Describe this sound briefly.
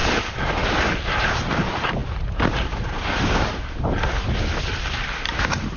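Wind buffeting the microphone during a downhill ski run: a loud, rushing noise that keeps swelling and dipping.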